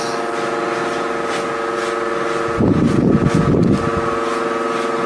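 A soft brush swept over the resin drills of a diamond painting canvas, a rubbing noise lasting about a second near the middle, over a steady electrical hum.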